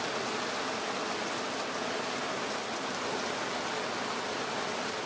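Heavy rain pouring down on a sailboat's canvas cockpit cover and deck: a steady, dense hiss.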